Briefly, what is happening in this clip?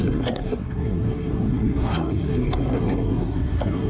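Wind buffeting the microphone on a kayak on the sea, a steady low rumble, with scattered light knocks and scrapes.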